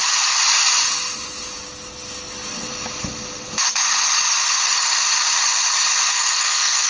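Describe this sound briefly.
Steam-locomotive sound generator inside an HO-scale freight wagon, playing through its small speaker and set off by the wagon being pushed along the track: loud steam hiss.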